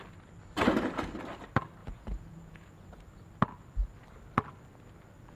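Basketball bouncing on asphalt: single sharp bounces, about a second apart in the second half, with a louder hit and a short rattle about half a second in.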